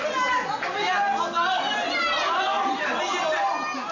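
Crowd chatter: many voices talking over one another at once.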